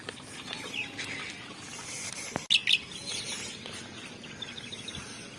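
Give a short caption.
Birds chirping in short, scattered calls over a low steady background.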